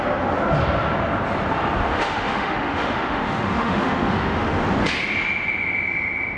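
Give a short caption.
Ice hockey rink during play: a steady wash of noise with voices and occasional sharp clacks of sticks and puck.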